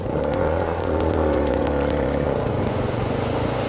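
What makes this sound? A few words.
motorcycle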